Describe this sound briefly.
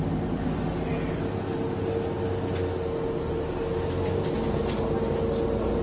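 Double-decker bus with an exhaust leak running along the road, heard from inside on the upper deck: a steady engine rumble with a constant whine over it.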